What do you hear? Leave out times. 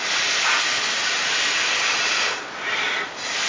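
Air blown across wet acrylic paint.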